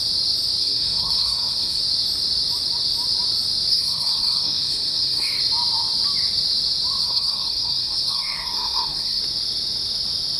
Insects called, Birds call, Cicadas cries, Facing the woods
Zoom H2n MS+XY
Puli Township, 華龍巷164號, 19 September 2016, 06:18